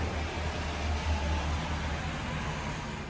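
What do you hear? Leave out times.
A steady low rumble under a general clatter and noise.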